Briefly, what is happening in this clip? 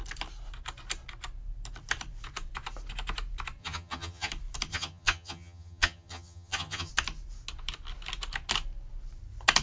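Typing on a 1STPLAYER Steampunk full-size mechanical keyboard fitted with brown switches: a rapid, continuous run of key clicks and clacks, broken by a few short pauses.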